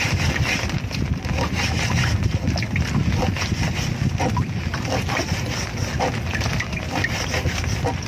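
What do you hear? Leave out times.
Water sloshing and lapping against the hull of a small boat, a continuous low rumble with scattered short knocks and taps over it.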